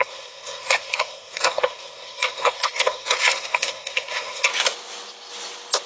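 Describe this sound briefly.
Light metallic jingling and rattling of curtain rod hardware as a curtain is handled at its rod.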